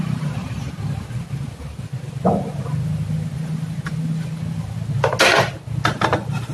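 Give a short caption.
Handling noise on a wooden workbench as power adapters and multimeter test leads are moved: a few clicks and knocks.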